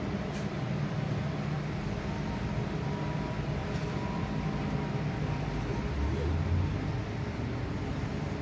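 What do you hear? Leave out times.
MTR M-Train stopped at a platform.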